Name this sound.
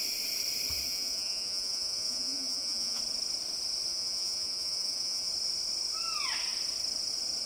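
insects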